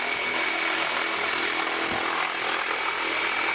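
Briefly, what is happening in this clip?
Align 800-size RC helicopter in flight: a steady high whine from its motor and spinning rotors over a dense rush of blade noise, with a couple of brief low swells along the way.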